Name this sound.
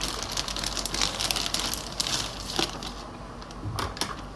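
plastic bag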